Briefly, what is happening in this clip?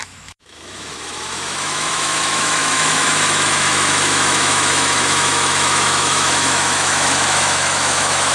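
Kohler Magnum 18 hp two-cylinder vertical-shaft engine running steadily.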